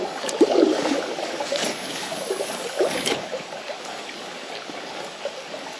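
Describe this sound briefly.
Small river running steadily.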